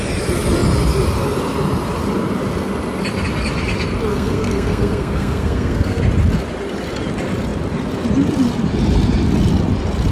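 Steady low rumble of wind and road noise from riding a bicycle, with a truck passing close by. The truck grows louder over the last few seconds.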